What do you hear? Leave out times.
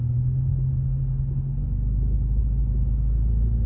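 Car engine and road rumble heard from inside the cabin.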